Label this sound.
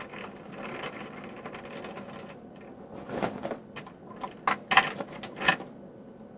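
spark plug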